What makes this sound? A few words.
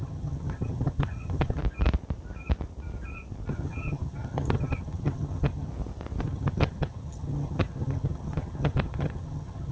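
wing flapping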